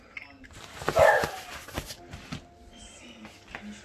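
A fabric cover rustling against a wire dog crate, with a few light clicks and rattles from the crate's metal frame about two seconds in.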